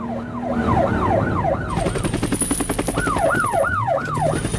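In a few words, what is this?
police siren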